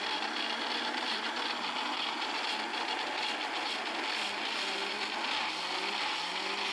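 Countertop electric blender running steadily at full speed, mixing a runny chocolate cake batter.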